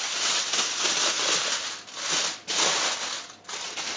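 Aluminium foil crinkling as hands fold and crimp it into a parcel, in a few bouts broken by short pauses about two and three and a half seconds in.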